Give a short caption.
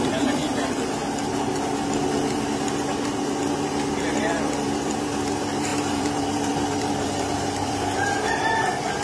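Portable milking machine's vacuum pump running with a steady hum while the teat cups are being put on a cow.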